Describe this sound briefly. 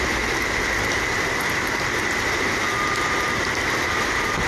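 Steady rush of rain and floodwater running over the road.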